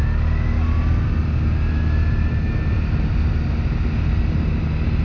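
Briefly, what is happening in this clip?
ATV engine running under way close to the microphone.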